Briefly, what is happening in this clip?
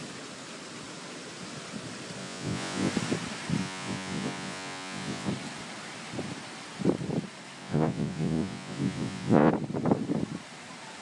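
Typhoon winds blowing hard.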